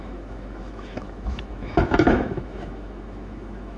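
A stainless steel mixer jar knocking a few times in quick succession about two seconds in, after a couple of small clicks, as it is handled over ceramic mugs while the last of the blended apple juice is poured.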